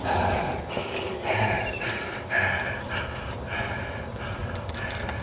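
Several short, breathy bursts of a person's breath close to the microphone, each about half a second long.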